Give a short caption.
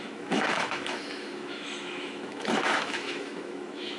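Kitchen knife chopping through fresh pineapple onto a plastic cutting board.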